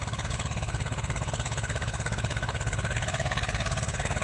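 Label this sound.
tractor engine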